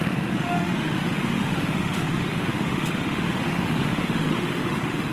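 Several go-kart engines idling together, a steady low rumble.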